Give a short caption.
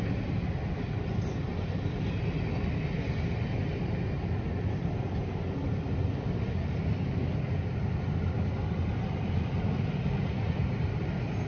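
Locomotive-hauled passenger train passing close by, led by a diesel locomotive.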